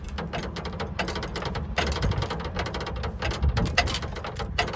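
Hand wire crimper squeezing a blue insulated fork terminal onto a detector loop cable wire, giving a run of small clicks and handling knocks over a low rumble.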